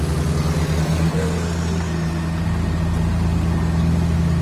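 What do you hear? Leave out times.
Heavy diesel engine of earthmoving machinery running steadily at a constant speed.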